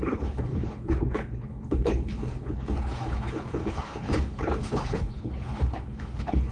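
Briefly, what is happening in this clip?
Close-up eating sounds: chewing and mouth smacks, fingers working rice on a plate, and irregular soft clicks and taps of a spoon against a bowl, over a low steady hum.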